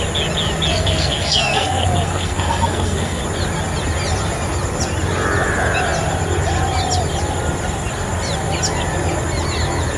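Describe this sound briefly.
Many wild birds chirping and calling over a steady high insect drone, with a low hum underneath.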